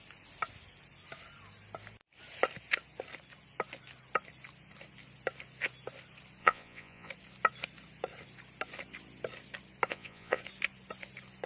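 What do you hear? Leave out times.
Wooden pestle pounding a paste in a clay mortar.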